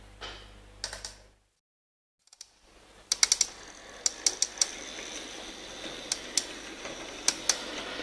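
Märklin Z gauge model freight train hauled by an E40 locomotive, rolling along the track: a faint steady rattle with irregular sharp clicks as the wheels cross rail joints and points. The sound cuts out completely for under a second about one and a half seconds in.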